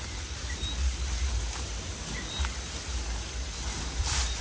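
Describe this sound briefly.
Outdoor ambience: a low rumble of wind on the microphone with a few faint bird chirps, as a cow grazes in tall grass.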